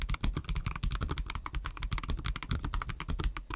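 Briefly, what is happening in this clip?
Continuous fast typing on a stock, unmodded GAS67 mechanical keyboard kit fitted with Akko Starfish switches and Terra PBT dye-sub keycaps.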